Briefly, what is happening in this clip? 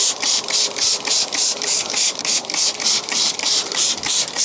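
Hand-held trigger spray bottle spraying water into a hole in a brick wall.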